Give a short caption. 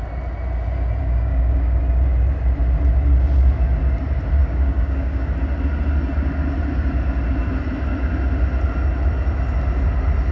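Norfolk Southern diesel-electric freight locomotives approaching and passing close at low speed, their engines rumbling.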